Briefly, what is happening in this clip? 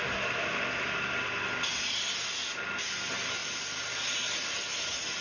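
Hose spray nozzle hissing steadily as it sprays a fine mist of water mixed with diesel and oil over a groundnut opener's sheet-metal body.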